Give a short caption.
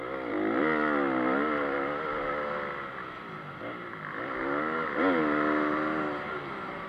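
Honda CRF 250 four-stroke single-cylinder motocross engine heard from on board, revving up and down over and over as it is ridden hard through gears and corners.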